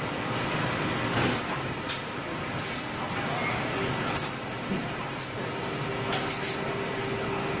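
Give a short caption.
Large stainless-steel meat band saw running continuously while lamb is cut into primals. The blade gives about a dozen short, high-pitched squeals as it cuts through the carcass pieces.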